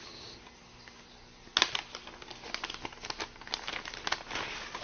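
A thin clear plastic packaging bag crinkling as it is handled. It starts with a loud crackle a little under two seconds in, then goes on in irregular crackles.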